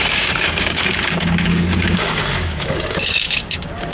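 Crinkling, rustling and light clicks of takeout food packaging being handled, over the low steady hum of a car.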